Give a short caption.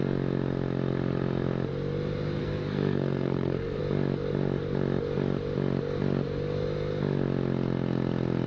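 Honda Beat scooter's single-cylinder engine running through a loud aftermarket WRC racing exhaust ('mber' sound), ridden on the road. It rises in pitch again and again as the throttle opens.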